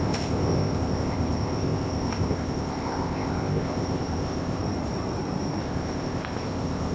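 Insects, crickets by the tags, singing one steady high-pitched trill over a low, even city-street rumble, with one sharp click about six seconds in.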